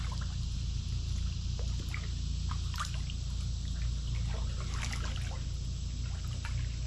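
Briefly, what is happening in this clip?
Kayak paddle strokes.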